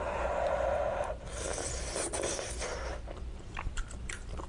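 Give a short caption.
Close-miked eating of malatang: biting and chewing with wet mouth sounds and many small clicks, including wooden chopsticks against the metal pot.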